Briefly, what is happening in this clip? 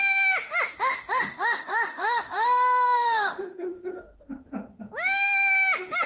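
Amazon parrot singing in three loud, wavering, operatic phrases, each note swelling and falling in pitch.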